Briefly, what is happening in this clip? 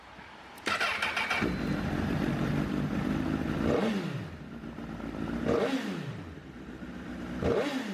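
Honda CBR1000RR (SC57) 998 cc inline-four started on the electric starter.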